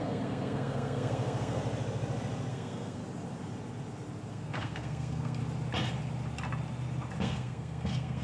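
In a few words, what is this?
grapple truck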